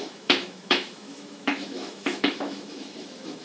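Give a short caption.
Chalk writing on a blackboard: faint scratching broken by sharp taps as the chalk meets the board, about eight in all.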